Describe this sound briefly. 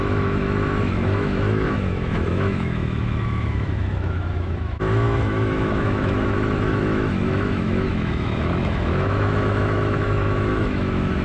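Yamaha Raptor 90 ATV's small single-cylinder four-stroke engine running hard under throttle, its pitch rising and dipping several times as the revs change.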